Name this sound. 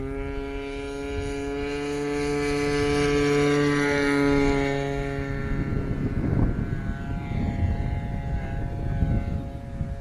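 model airplane engine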